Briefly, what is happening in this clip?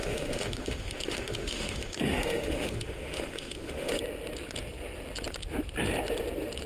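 Mountain bike rolling along a dirt single-track trail: a steady crunch of the tyres on the ground, with many clicks and rattles from the bike over the bumps.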